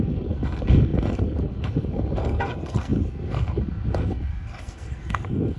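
Footsteps on gravel with the knocks and rumble of a hand-held phone being jostled while walking. A brief high chirp sounds near the middle.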